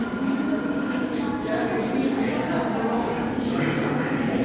People waiting, talking, before going to the theater.
Tech Note : Sony ECM-MS907 -> Minidisc recording.